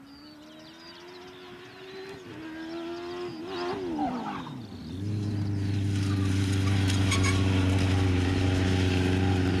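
Suzuki GSX-R600 inline-four engine of a Formula SAE race car. The revs climb in steps as the car approaches, then fall steeply about four seconds in. The engine then holds a steady, loud note for about five seconds before the revs drop away sharply at the end.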